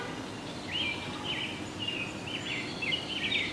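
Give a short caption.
Small birds twittering outdoors in quick runs of chirps, with a few higher single calls now and then.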